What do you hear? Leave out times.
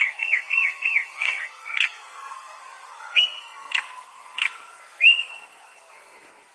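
Male stonechat calling: short rising whistles mixed with sharp ticking clicks.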